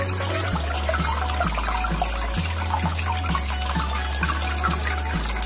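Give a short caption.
Small cement tabletop fountain running: water streams off the rim of its umbrella top and splashes steadily into the basin below.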